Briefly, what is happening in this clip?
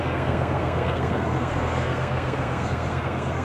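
Steady wash of waves breaking on the shore, with a steady low hum underneath and faint, high, thin chirping calls of small birds scattered through it.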